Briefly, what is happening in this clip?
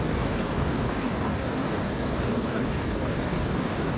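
Shallow woodland stream flowing over rocks: a steady rush of running water with faint small splashes.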